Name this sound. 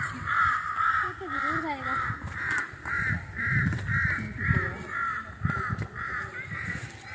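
bird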